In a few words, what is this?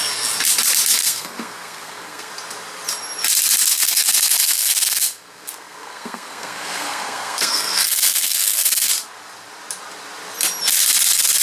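impact driver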